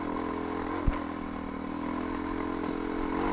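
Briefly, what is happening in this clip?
KTM off-road motorcycle engine running under load, its pitch rising and falling again and again with the throttle, with a few sharp knocks.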